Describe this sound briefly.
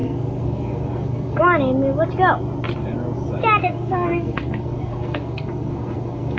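A child making wordless play noises with his voice: short sliding, wavering vocal sounds.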